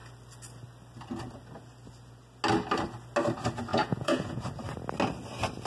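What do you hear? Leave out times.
Plastic infuser pitcher being handled: bursts of rapid clicking and knocking as thin apple slices are pressed down into its infuser chamber.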